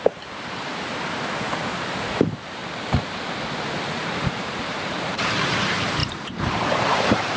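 A steady rushing noise, dropping out briefly twice, with scattered short knocks and scrapes of hiking boots and loose stones on rock as a person climbs down a steep boulder slope.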